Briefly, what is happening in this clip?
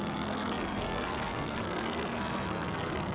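Small dirt bike engine running under way, heard from the bike itself: its pitch climbs and drops back several times as the throttle is worked, over a steady rush of wind and engine noise.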